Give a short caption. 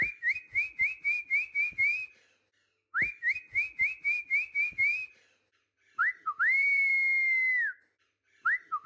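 A person whistling a repeated drill of short phrases for parrots to copy. First come quick runs of two to six short chirps that each flick upward.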